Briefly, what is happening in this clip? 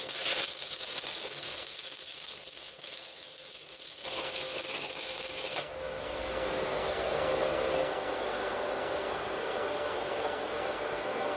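Stick (electrode) welding on a steel connector.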